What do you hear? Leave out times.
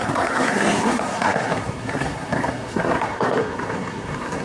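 Skateboard wheels rolling over paved ground, a steady rough rumble with many small clicks and knocks.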